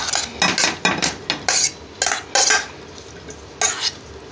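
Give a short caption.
Stainless steel bowl clinking and scraping as cut grapes are tipped and scraped out of it onto a ceramic plate.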